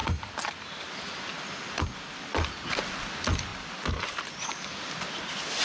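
Blows of a hand tool, about five sharp knocks at uneven intervals, each with a low thud.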